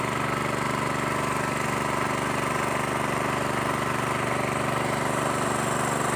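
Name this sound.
engine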